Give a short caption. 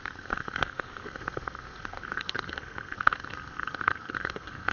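Rain falling, with many drops pattering sharply close by over a steady hiss.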